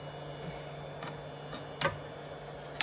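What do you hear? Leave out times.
Sharp clicks and knocks of a glass build plate being handled and lifted off a 3D printer's bed, about five in all.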